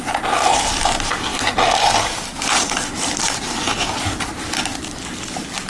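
Metal spatula scraping and picking at brittle, moldy watercolor paper to separate its layers: faint dry scratching and crackling with small clicks, busiest in the first three seconds and sparser after.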